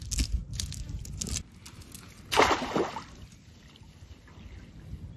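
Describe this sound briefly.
Water sloshing and splashing in a shallow river.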